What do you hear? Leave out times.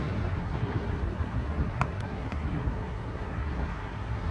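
MBB-Kawasaki BK117 helicopter in flight: a steady low rotor and twin-turbine drone.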